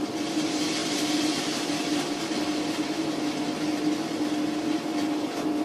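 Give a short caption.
Vinegar and lemon juice poured down a hookah stem onto baking soda.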